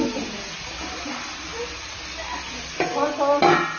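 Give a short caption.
Tomatoes and spices frying in hot oil in a metal kadai: a steady sizzle.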